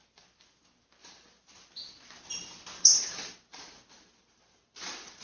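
A caged songbird giving short, high chirps, three of them within about a second starting two seconds in. Near the end, a louder stretch of wing flapping and rustling as a bird flutters in its wire cage.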